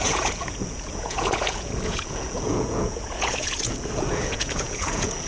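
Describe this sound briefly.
Shallow creek water splashing and sloshing in irregular bursts as a hooked smallmouth bass thrashes at the surface and is lifted out by hand.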